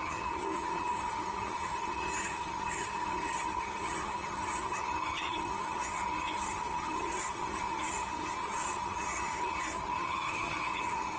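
Dremel rotary tool running with a steady high-pitched whine, its small bit scrubbing surface rust from between the teeth of a David Brown 990 gearbox gear. Irregular scratchy rasping of the bit against the steel, with a couple of light knocks about five and a half and nine and a half seconds in.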